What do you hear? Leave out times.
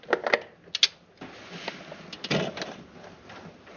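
Ratchet wrench clicking as it turns the engine's crankshaft pulley to roll a stretch-fit serpentine belt into place, with a few louder metallic knocks. The belt is very tight going on.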